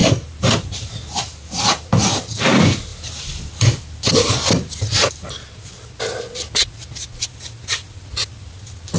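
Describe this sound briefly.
Wooden stick scraping and spreading Bondo lightweight body filler over a pallet-wood wheel, in short irregular strokes.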